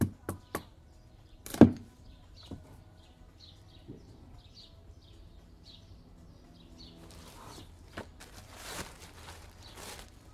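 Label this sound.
knife chopping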